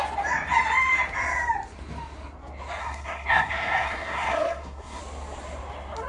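Roosters crowing: a long crow of about two seconds at the start, a shorter one about three and a half seconds in, and another beginning near the end.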